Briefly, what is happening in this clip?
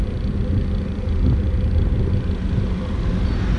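Steady low rumble of wind and road noise on the microphone during a bicycle ride in traffic.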